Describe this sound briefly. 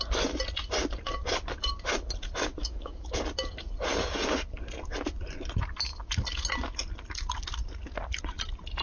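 Close-up chewing and biting of spicy strips, with chopsticks clicking and scraping on a ceramic plate in many short irregular sounds.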